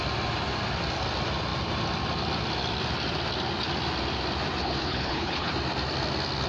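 Farm tractor diesel engines running steadily, a low continuous engine sound with no changes or sharp events.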